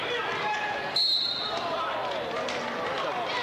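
Basketball crowd talking and calling out. About a second in, a referee's whistle blows once, a shrill tone lasting about half a second, stopping play.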